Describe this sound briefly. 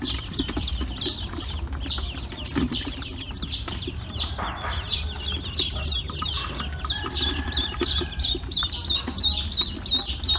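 A brood of domestic ducklings peeping, many short high-pitched peeps in quick runs that overlap almost without pause. Now and then a lower, longer call from a larger bird sounds under them.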